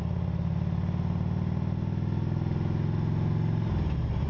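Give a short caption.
Harley-Davidson Road King's V-twin engine running under way.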